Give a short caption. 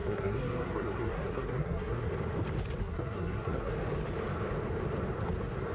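Steady engine and tyre noise of a car driving along an asphalt road, heard from inside the cabin.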